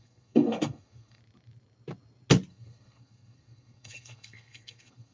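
Hard plastic card holders being handled on a table: a faint tap, then a sharp knock about two and a half seconds in, then a run of light plastic clicks near the end.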